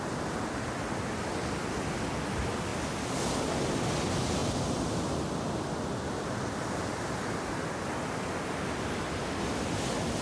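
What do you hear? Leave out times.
Ocean surf.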